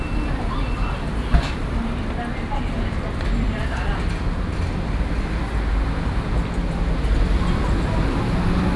Walking on the road, Traffic noise, Thunder sound